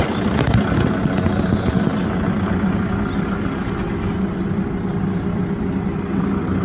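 A car engine idling steadily, with one short click about half a second in.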